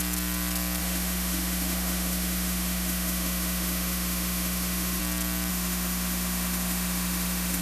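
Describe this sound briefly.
Steady electrical hum under an even hiss, with no other sound: the noise of a transfer of silent archival film.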